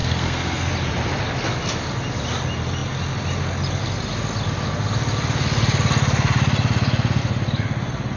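Car engine running nearby, a steady low hum that swells louder about six seconds in and then fades, as of a vehicle moving past.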